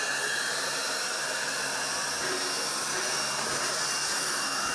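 Steam locomotive NM25, a 1925 narrow-gauge steam locomotive, hissing loudly and steadily as steam escapes from beneath it beside the wheels.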